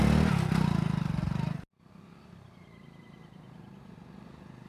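Motorcycle engine revving as the bike pulls away, its pitch rising in the first half second. The sound cuts off abruptly about two seconds in, leaving a faint steady hum of distant motorcycle engines.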